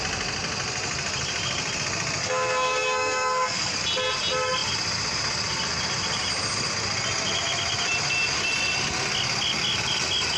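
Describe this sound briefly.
Steady vehicle engine and road noise in slow traffic.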